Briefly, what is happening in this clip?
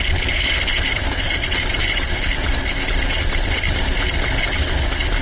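Steady low rumble of a harness-racing sulky rolling over a dirt track behind a trotting horse, mixed with wind on the microphone.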